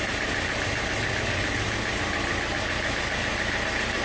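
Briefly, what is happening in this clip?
Band sawmill running steadily, a constant machine drone and whir with no break.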